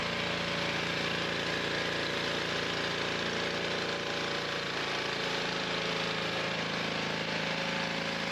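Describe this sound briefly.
Carburetted engine running steadily on the Thunderstorm plasmoid generator's bubbler feed.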